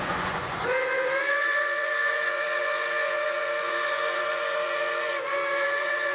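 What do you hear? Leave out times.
Double-headed Shay geared steam locomotives working toward the listener with a dense, steady rumble of exhaust and running gear.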